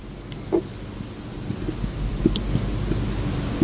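Marker pen writing on a whiteboard: faint scratching strokes with a few small ticks, starting about one and a half seconds in.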